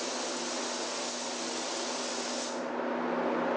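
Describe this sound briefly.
Gravity-feed air spray gun hissing steadily as it atomizes paint, over a steady machine hum.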